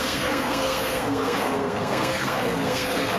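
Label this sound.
race car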